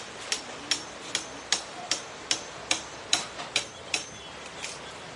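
A hammer driving nails into a timber frame: a steady run of sharp blows, about two to three a second, some with a faint metallic ring, stopping about four seconds in.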